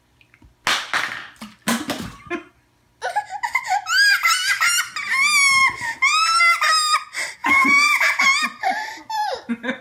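A toddler's loud, high-pitched squealing vocalisations with sliding pitch, coming after a few short breathy bursts about a second in.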